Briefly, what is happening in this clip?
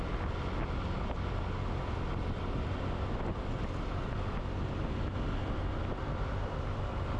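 A motorbike cruising at a steady speed: an even engine hum under road and wind noise, with wind buffeting the microphone.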